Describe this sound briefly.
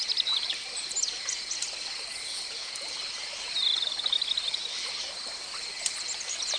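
Pond ambience: water trickling under a steady high whine.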